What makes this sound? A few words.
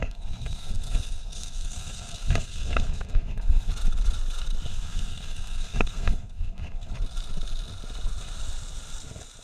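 skis on snow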